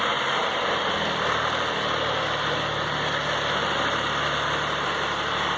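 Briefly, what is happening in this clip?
Engine of a yellow John Deere loader tractor running steadily while it drives with a log raised in its front loader.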